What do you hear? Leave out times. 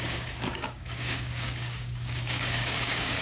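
Shopping bag and packaging rustling and crinkling as they are handled continuously, over a low steady hum.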